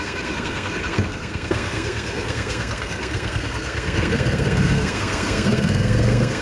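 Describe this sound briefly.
Yamaha F4 4 hp single-cylinder four-stroke outboard motor running in a water tank, its propeller churning the water.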